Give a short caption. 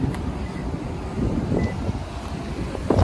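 Wind buffeting the microphone as a low, steady rumble with a few faint ticks.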